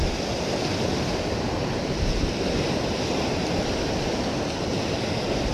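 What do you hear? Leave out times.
Gulf surf breaking on the beach close by, a steady wash of waves, with wind buffeting the microphone in low rumbles.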